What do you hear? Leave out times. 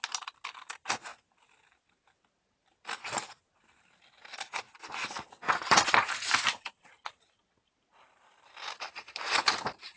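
Scissors cutting through a sheet of printed paper in irregular runs of snips with short pauses between.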